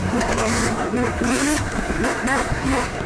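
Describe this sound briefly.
Yamaha YZ250 two-stroke dirt bike engine revving hard and dropping off again and again.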